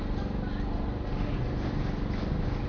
野柳, Wanli Dist., New Taipei City - Yehliu
新北市 (New Taipei City), 中華民國, 25 June 2012